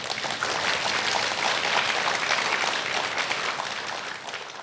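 Large audience applauding steadily, the clapping fading near the end.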